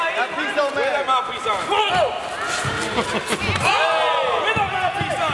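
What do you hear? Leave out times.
Point-sparring bout: thumps of fighters' feet and kicks on foam mats, with men shouting instructions throughout.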